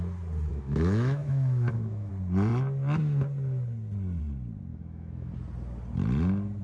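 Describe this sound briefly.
A 2011 Honda CR-Z's 1.5-litre engine, straight-piped with the resonator and muffler cut out and a turndown tip, is revved in a series of quick throttle blips.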